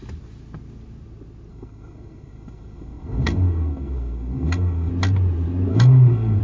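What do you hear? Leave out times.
Audi 1.6-litre four-cylinder petrol engine idling quietly.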